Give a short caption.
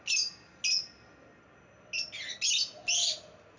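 Pet lovebirds calling.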